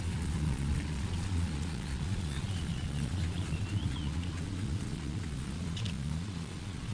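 Rabbits chewing fresh grass blades close up: a run of quick, crisp little crunches over a low steady rumble.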